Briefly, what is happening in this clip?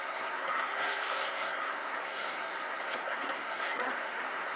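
Steady whir of the Ten-Tec Titan II linear amplifier's cooling blower, with a faint steady tone, and scattered small clicks and knocks of cables being handled behind the equipment.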